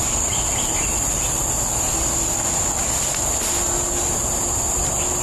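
Insect chorus making a steady, high-pitched drone.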